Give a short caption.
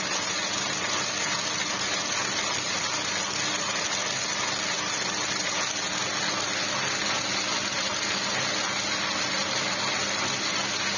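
Braiding machine running: bobbin carriers circling and geared take-up rollers turning, making a steady, even mechanical whir with a low hum beneath it.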